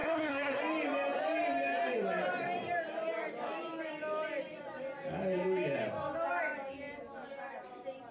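Several voices praying aloud at once, with one man's voice into a microphone loudest among them; the voices grow quieter near the end.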